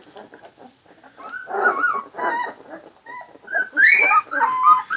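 Young American Pit Bull Terrier puppies whimpering in short, high-pitched cries that rise and fall, loudest about four seconds in.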